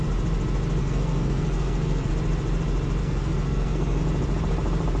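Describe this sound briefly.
Helicopter in flight: steady engine and rotor noise that does not change.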